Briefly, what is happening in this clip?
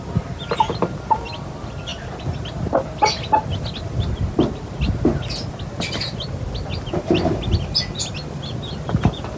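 Mother hen clucking while her young chicks peep, the birds pecking at grain on a concrete floor, with scattered short sharp taps.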